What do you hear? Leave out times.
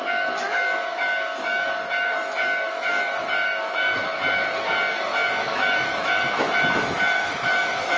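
Tokyu 300 series tram approaching and pulling into the station.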